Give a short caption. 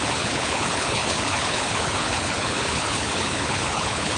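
Heavy rain pouring steadily in an even hiss, with water running off a roof edge.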